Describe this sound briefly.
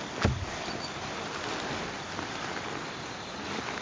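Nylon fabric of a Kazmi New Trion tent and its plastic wrapping rustling and crinkling as the tent is pulled out and shaken open.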